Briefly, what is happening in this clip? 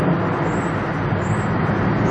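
Boeing 757's twin turbofan engines at climb power.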